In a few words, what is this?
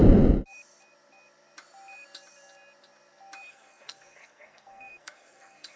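intro sting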